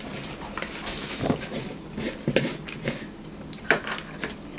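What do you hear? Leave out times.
Close-up crunching and chewing of raw celery, with frequent sharp clicks and small knocks of handling at the table.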